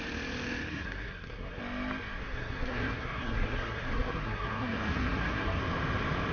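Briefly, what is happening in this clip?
Polaris Sportsman 570 ATV engine running and revving as the quad rides a bumpy dirt trail, with scraping and clatter from the machine over the ground.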